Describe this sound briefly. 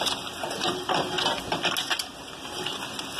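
A wooden spoon spreading boiled rice in a large metal pot: soft scrapes and light clicks.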